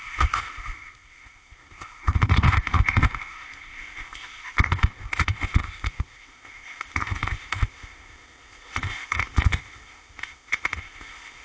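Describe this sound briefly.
A snowboard sliding and scraping over snow. A few sharp clicks come in the quieter first part.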